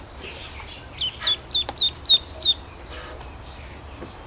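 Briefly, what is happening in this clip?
Duckling peeping.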